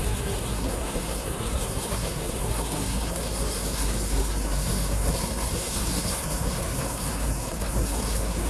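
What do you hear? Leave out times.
Compost turning machine running steadily as it churns wet straw compost for button mushrooms, a continuous engine-and-machinery drone with no pauses.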